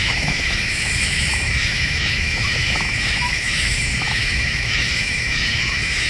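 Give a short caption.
Night chorus of crickets and other insects: a steady high trill with a softer pulsing call laid over it, and a few faint ticks.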